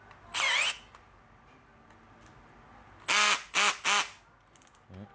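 Makita HP470 14.4 V brushless cordless hammer drill run unloaded in short trigger pulses. There is one brief burst about half a second in, then three quick bursts a little past the three-second mark. Each motor whine rises and falls in pitch.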